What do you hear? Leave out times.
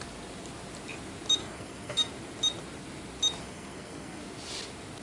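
Verifone card payment terminal's keypad beeping as a PIN is keyed in: four short high beeps in quick succession, one per digit.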